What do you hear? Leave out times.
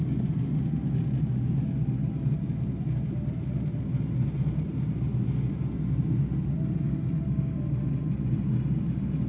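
Steady cabin noise inside a Boeing 777-300ER in flight: an even low rumble of engines and airflow, with faint brief tones now and then.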